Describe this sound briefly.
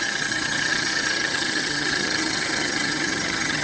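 Enjomor horizontal-flywheel hot-air Stirling engine running fast on its alcohol burner: a loud, steady mechanical buzz with a high whine held at one pitch.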